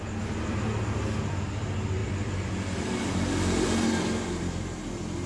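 A motor vehicle's engine passing by, growing louder to a peak about three and a half seconds in and then fading, over a steady low hum.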